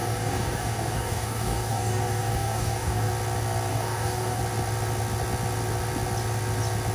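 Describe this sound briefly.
Black Rat twin-cylinder 12 V portable air compressor running steadily under load, charging a 10-litre air tank from about 90 psi toward 125 psi, with the vehicle's engine idling underneath.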